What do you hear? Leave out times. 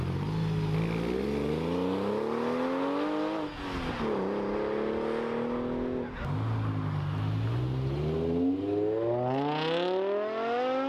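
Performance car engines accelerating hard as the cars drive off one after another. Each run is a rising pitch that drops sharply at every upshift, repeated several times.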